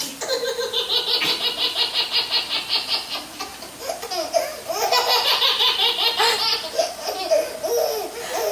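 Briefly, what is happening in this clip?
A baby belly laughing uncontrollably: several bouts of rapid, pulsing high-pitched laughter with short breaths and pauses between them.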